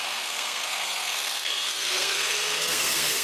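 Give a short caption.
Corded angle grinder with a cutting disc grinding steadily through a rusted steel lawnmower blade.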